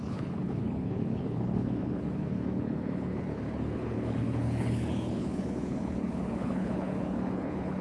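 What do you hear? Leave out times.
Motorcycle engine running steadily while riding on the road, with road noise; its low drone shifts a little in pitch a couple of times as speed changes.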